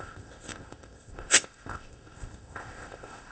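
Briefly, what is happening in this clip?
Footsteps on a dirt lane, a scatter of small scuffs and crunches.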